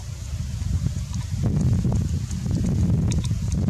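Low rumbling wind buffeting the microphone, swelling and filling out from a little past halfway, with leaves rustling and a few short, high ticks or chirps over it.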